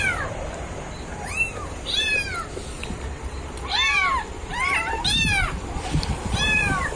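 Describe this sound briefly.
A recording of kittens mewing over and over, played back to tease a house cat.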